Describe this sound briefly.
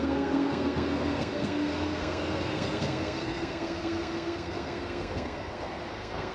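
JR 205 series electric commuter train running past and away, its traction motors whining in several tones that climb steadily in pitch as it gathers speed, over wheel-on-rail noise and clacking at rail joints.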